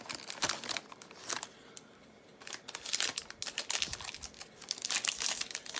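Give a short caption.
A foil blind-bag pack being torn open and crinkled by hand.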